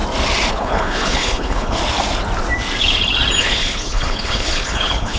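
Steady outdoor background noise with small birds chirping several times, including a short rapid trill about two and a half seconds in.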